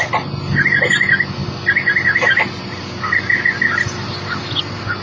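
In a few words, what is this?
insect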